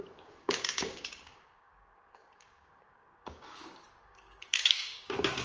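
Cardboard box handled on a wooden table while a utility knife slits its seal sticker: a few short scrapes and clicks, the loudest, a brief scratchy cut, about four and a half seconds in.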